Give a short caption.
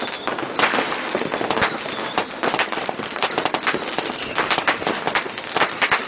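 New Year's Eve fireworks and firecrackers going off many at once: a dense, unbroken stream of sharp bangs and crackles, with now and then a whistle gliding in pitch.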